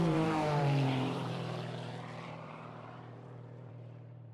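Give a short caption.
Single-engine propeller airplane flying past.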